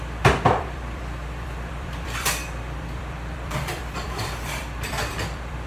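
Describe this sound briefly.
Dishes being washed by hand at a kitchen sink.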